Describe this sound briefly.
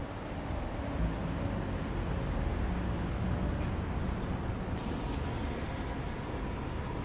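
Steady low rumble of a moving vehicle, with a faint high steady whine over parts of it.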